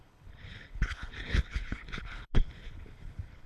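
Cannondale Scalpel 29er mountain bike riding over a forest track: tyres crunching on dirt and the bike rattling, louder from about half a second in. A brief dropout about two-thirds of the way through is followed by a sharp knock, then tyres rolling over dry fallen leaves.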